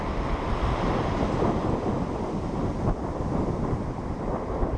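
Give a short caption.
Wind buffeting the microphone over the steady wash of surf breaking and running up the sand around the angler's feet.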